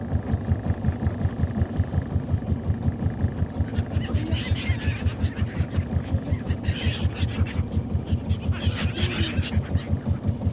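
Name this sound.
boat engine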